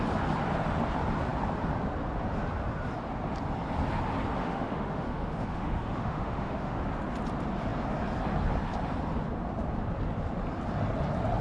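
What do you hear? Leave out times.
Steady city street traffic: a continuous rush of passing cars and tyres.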